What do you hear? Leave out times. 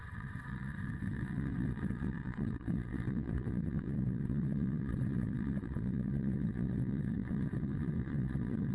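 Motorcycle engine running under way, with road and wind noise.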